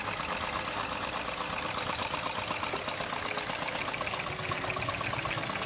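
Homemade model engine running steadily with a fast, even rattle as it drives a small belt-driven water pump.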